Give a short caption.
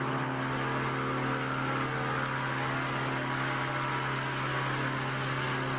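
Heavy artificial rain hissing down over a steady, loud machine drone with a low hum, from the rain rig's pumps and machinery on a film set.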